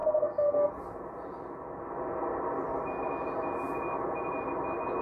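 Ham receiver's speaker sounding a Morse code (CW) signal as a keyed steady tone, which cuts off about a second in as the dial is tuned away. Hiss of 80-metre band noise follows and swells, and from about three seconds in a faint, higher-pitched Morse signal keys on and off.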